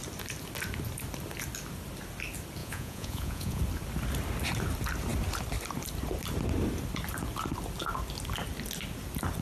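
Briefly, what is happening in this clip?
A Chinese crested dog chewing something crunchy.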